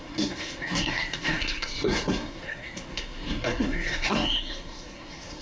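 Car tire being forced onto a steel rim by hand: the rubber bead gives short squeaks as it rubs over the rim, among a string of sharp knocks.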